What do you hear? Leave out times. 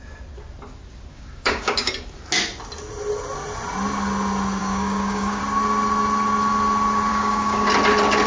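A few clicks and knocks.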